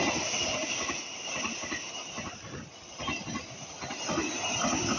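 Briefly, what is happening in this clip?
Passenger train carriages passing close at speed, the wheels knocking rapidly on the rails over a steady high hiss from the track.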